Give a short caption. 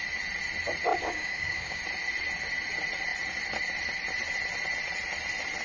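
Steady hiss from a hot oiled frying pan over a gas flame as crepe batter is poured in and spreads.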